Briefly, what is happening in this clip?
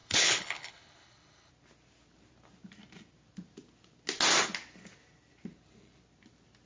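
Staple gun firing staples through upholstery fabric into a chair seat's base: three sharp snaps.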